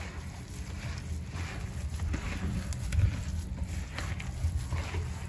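Hands kneading and rubbing damp coarse semolina dough against a glazed clay bowl: soft, irregular gritty scraping. The semolina is being worked until it takes up the oil and leben.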